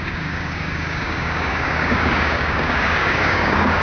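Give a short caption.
Road traffic on a multi-lane highway: a steady rush of cars and motorbikes with a low engine rumble, swelling as vehicles pass.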